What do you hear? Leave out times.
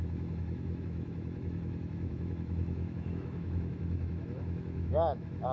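BMW adventure motorcycle engine idling steadily while stopped.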